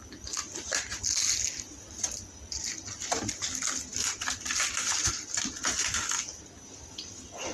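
Crisp deep-fried puri being torn apart by hand: a dense run of dry crackles and crinkles from about half a second in until about six and a half seconds, then quiet.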